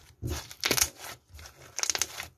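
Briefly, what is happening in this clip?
Slime being squeezed and stretched by hand: irregular runs of small sticky clicks and crackles in bursts, with short pauses between.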